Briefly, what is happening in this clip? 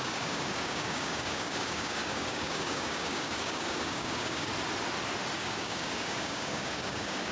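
Steady wash of ocean surf, rising and falling slightly in level.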